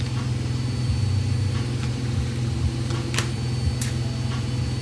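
Washing machine running: a steady low hum with an uneven pulse, and two light clicks from cards being handled about three and a half and four seconds in.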